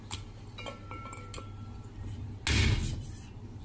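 A few light clicks and clinks as garlic cloves are handled in a stainless-steel bowl and set on a wooden chopping block. About two-thirds through comes one heavy thud that dies away quickly: the flat of a cleaver smashing a garlic clove on the block.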